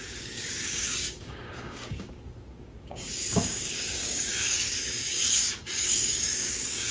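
Sharpie marker tip rubbing across a foam-core board while drawing lines: a faint scratchy hiss in three long strokes, with a pause of about two seconds after the first and a brief break near the end.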